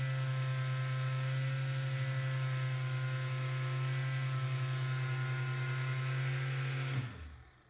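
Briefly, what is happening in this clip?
Small electric motors of a 3D-printed bubble blower running.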